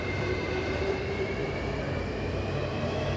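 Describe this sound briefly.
E491 series 'East i-E' electric inspection train pulling out and rolling past at low speed, its wheels rumbling on the rails.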